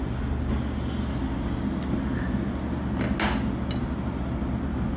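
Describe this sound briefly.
Tableware sounds over a steady low hum.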